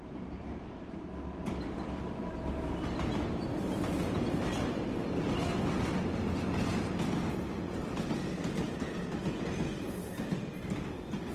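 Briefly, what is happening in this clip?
Long loaded engineering freight train hauled by a Class 66 diesel locomotive, with its two-stroke V12 engine, passing through.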